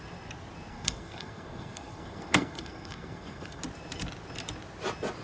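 A few faint clicks and taps from a hand working a home circuit breaker panel, pressing a breaker's push-to-test button, with one sharper click about two and a half seconds in. With the power out, the test does nothing and the breaker does not trip.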